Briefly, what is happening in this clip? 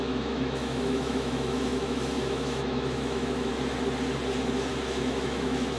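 Steady motor hum with an airbrush hissing as it sprays paint.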